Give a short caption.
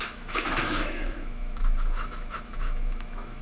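Graphite pencil scratching over sketchbook paper in short shading strokes.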